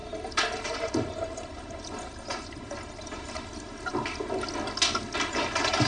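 Liquid being poured into a small glass bottle through a glass funnel, with a few light clinks of glass, more of them after about four seconds.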